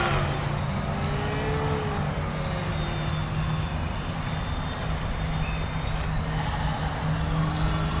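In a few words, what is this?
motor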